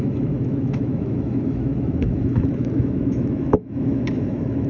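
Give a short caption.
Handling noise of a phone held against plastic water bottles.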